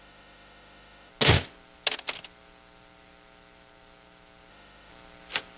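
A cardboard box being picked up and handled: a sharp thump about one and a half seconds in, two lighter knocks just after, and two more short knocks near the end. A faint electrical hum runs under the quiet between them.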